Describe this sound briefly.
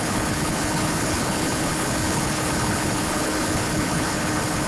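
Tek-Sumo flying wing's electric motor and propeller heard from its onboard camera, running steadily with a constant whine over rushing air, at the 50% throttle its failsafe sets after the radio link is lost.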